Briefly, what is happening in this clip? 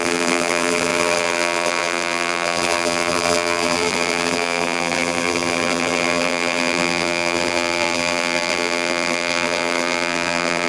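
Hexacopter's electric motors and propellers whining in a hover, several tones wavering and stepping in pitch as the rotor speeds keep adjusting to hold attitude against the wind.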